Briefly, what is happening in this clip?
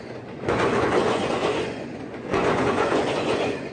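Double-stack intermodal freight train rolling past, its wheels clattering over a rail diamond crossing.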